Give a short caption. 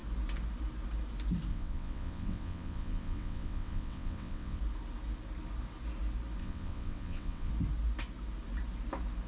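Steady low rumble and hum, with scattered light metallic clicks and taps from an oil can's spout working at a locomotive's rear axle box oil pot.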